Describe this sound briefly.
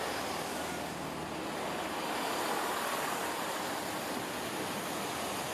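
A Chiltern diesel multiple unit pulling away from the platform, its engines and wheels rumbling as it goes.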